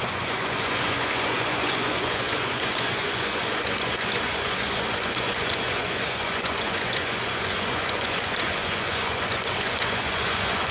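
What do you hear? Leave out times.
HO scale model coal train rolling past close by: a steady hiss of small metal wheels on the track with a scatter of sharp clicks from the wheels on the rails.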